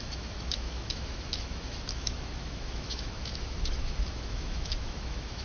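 Light, irregular ticks of a stylus tapping and scraping on a drawing tablet as words are handwritten, about two or three a second, over a low steady hum.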